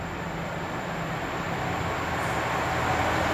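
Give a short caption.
Class 66 diesel-electric locomotive (EMD two-stroke V12) approaching and passing at speed.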